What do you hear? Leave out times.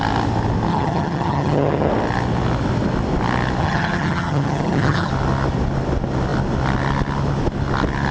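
Sport quad engines running under way, with wind noise on the microphone.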